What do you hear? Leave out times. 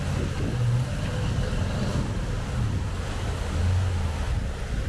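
Toyota Tundra's 5.7-litre V8 revving up and down several times as the pickup churns through deep mud, with its tyres spraying mud and water.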